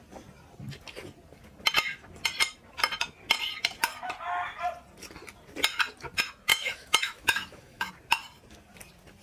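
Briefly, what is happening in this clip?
Metal spoons clinking and scraping against ceramic plates as soft khichuri is scooped up, a steady run of sharp clicks with short ringing.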